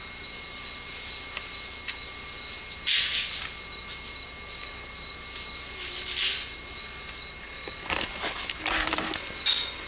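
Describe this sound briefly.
Insects droning steadily in a high, even tone, broken by a few brief rushes of noise.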